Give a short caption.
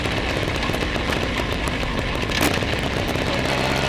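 Motorcycle engine heard from a bike-mounted camera with wind noise, revving up in pitch as it accelerates a couple of times.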